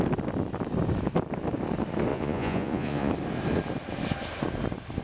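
Jet airliner engines running as the aircraft taxis: a steady low rumble with a hissing whine that swells around the middle.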